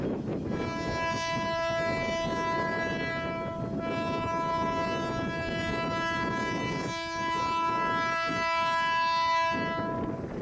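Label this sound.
train horn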